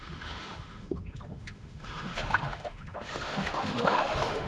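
Water sloshing and lapping against a boat's hull: a faint, irregular splashing that grows louder toward the end.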